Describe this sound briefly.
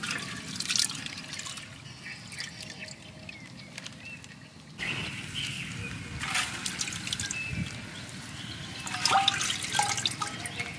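Water splashing, trickling and dripping as hands work in a clay jar of water, in bursts of many small splashes.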